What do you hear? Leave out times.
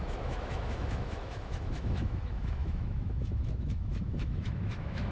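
Wind buffeting the microphone over steady surf.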